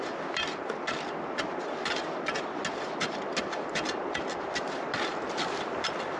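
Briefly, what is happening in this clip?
A spade's metal blade striking and scraping through freshly dug, clumpy soil.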